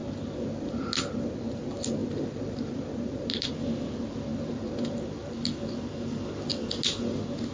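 Sharp crinkles and clicks from a small foil-and-plastic sachet being bitten and pulled at by hand, about half a dozen scattered through, with a steady low hum behind.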